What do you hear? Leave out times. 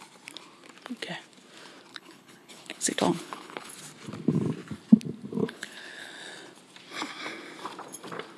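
Handling noises at a lectern microphone as a book is picked up and opened: faint rustles and soft knocks.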